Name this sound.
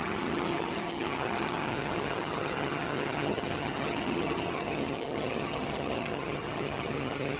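vehicle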